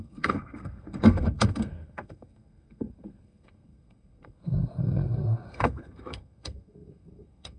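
Sharp clicks of plastic console parts and a switch being handled, then about a second of whirring from a small electric motor near the middle.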